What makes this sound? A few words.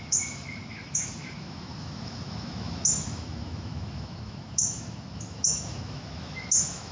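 cardinal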